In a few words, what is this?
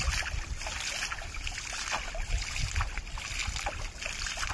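water splash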